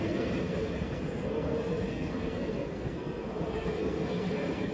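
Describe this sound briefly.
Union Pacific steam excursion train's passenger cars rolling past close by: a steady, loud rumble of steel wheels on the rails.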